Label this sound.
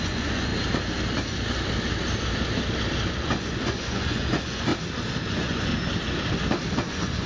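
freight train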